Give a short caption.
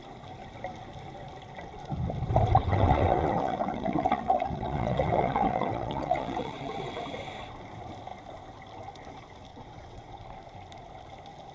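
Scuba diver's regulator breathing heard underwater.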